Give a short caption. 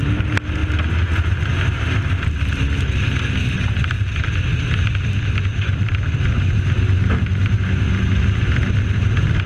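Dirt-track race truck engine running at racing speed, heard onboard.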